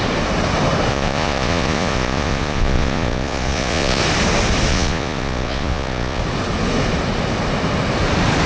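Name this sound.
sea waves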